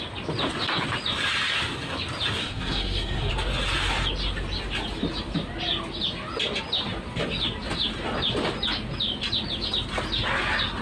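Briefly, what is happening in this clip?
Chickens clucking and chirping in quick short calls, with a few sharp knocks now and then.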